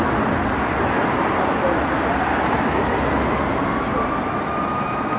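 Steady city street traffic noise, with a faint, slowly gliding wail of a distant fire engine siren.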